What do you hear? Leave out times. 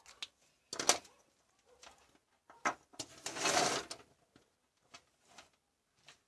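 Handling noise from the plastic parts of a compact fluorescent bulb being worked by hand: scattered sharp clicks and taps with several longer rubbing and scraping bursts.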